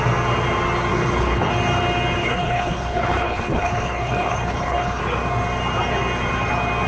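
Liebherr LTM1230-5.1 mobile crane's diesel engine running steadily, a constant low rumble with a steady whine over it.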